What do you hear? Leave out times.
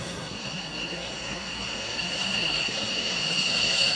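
Fighter jet engines.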